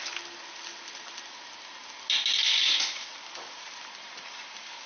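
Seafood broth boiling in a wok with a low, steady bubbling hiss. About two seconds in comes one loud, sharp burst of noise lasting under a second.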